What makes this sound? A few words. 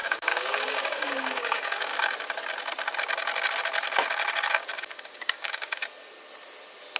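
ratchet wrench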